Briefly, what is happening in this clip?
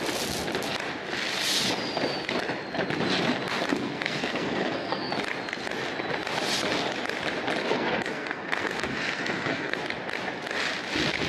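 Many fireworks going off at once: a continuous din of bangs and crackling from rockets, shells and fountains.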